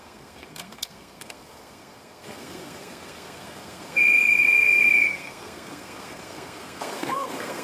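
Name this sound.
whistle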